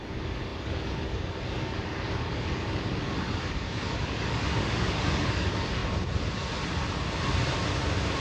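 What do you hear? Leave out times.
Airbus A330-941 jet engines (Rolls-Royce Trent 7000) spooling up.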